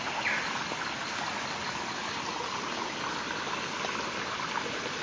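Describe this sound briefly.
Steady rush of running water from a forest stream.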